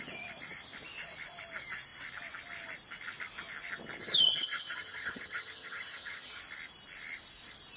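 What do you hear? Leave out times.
A steady, high-pitched insect drone with a fast pulse, with a bird giving sweeping, falling whistled calls.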